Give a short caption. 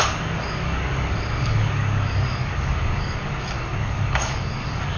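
Xiangqi (Chinese chess) pieces being moved and set down on the board: four sharp clacks spread over the stretch.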